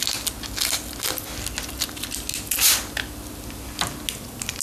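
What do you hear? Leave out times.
Kitchen scissors snipping and cracking through the shells of raw shrimp: a long, irregular string of sharp, crunchy clicks.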